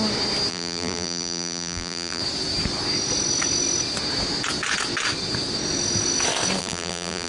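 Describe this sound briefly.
Rainforest insects keep up a steady high chorus.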